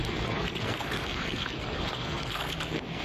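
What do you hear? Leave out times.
Steady rushing and crackling of sea water close to the microphone, with a faint low hum underneath.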